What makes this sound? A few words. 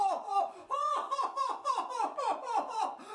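laughter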